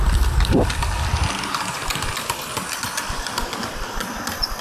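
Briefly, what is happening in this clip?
Light, irregular clicking of a 00-gauge model class 150 unit's wheels running over the rail joints and pointwork.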